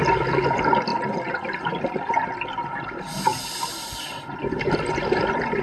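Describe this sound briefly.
Scuba diver breathing through an open-circuit regulator underwater.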